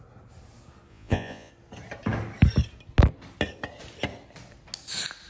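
Kitchenware clattering: an irregular run of sharp knocks and clinks, as of dishes, pans and utensils being handled and set down, with a brighter ringing clink near the end.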